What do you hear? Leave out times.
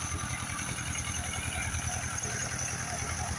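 Small engine of a homemade mini tractor running steadily under load as it pulls a plough through stubble, with an even, fast engine beat.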